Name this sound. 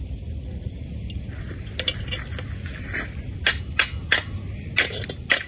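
hammer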